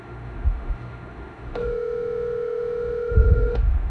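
Telephone ringback tone: one steady two-second ring, the sign of an outgoing call ringing at the other end, unanswered. Low thumps sound twice, under a second in and again near the end of the ring.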